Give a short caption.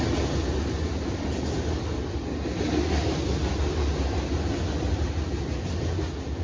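BNSF freight train rolling past at close range: a steady, heavy rumble of wheels on the rails.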